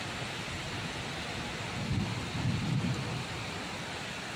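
Heavy rain falling steadily in a thunderstorm, with a low rumble of thunder swelling about two seconds in and lasting just over a second.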